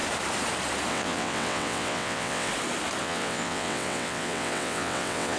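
Steady rushing of ocean surf against the rocks below the sea cliffs, cutting in suddenly just after the start and holding even throughout.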